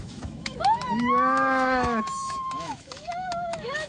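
A heavy thud as a climber drops onto a bouldering crash pad, followed about a second later by a long drawn-out wordless cry from a person, and a shorter, higher cry near the end.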